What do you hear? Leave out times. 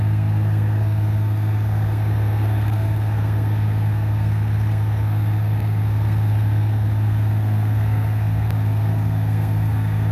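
A 1545 rice combine harvester running steadily at a constant working speed: a deep, even hum that does not change.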